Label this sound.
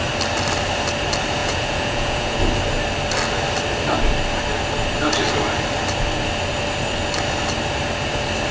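room tone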